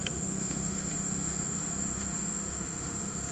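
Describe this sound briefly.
A motor vehicle's engine running with a steady low hum and slowly fading, with a thin steady high-pitched tone and a few faint clicks.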